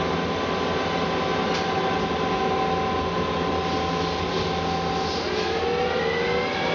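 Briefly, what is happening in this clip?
2006 Mazak QTN-200MS CNC lathe running with its chuck spinning: a steady machine hum with several whining tones.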